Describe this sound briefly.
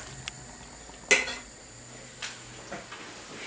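Metal kitchenware clinking and knocking.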